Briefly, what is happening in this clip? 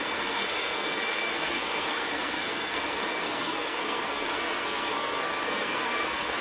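Aircraft turbine engines running steadily: a continuous whine of several steady tones over a rushing hiss.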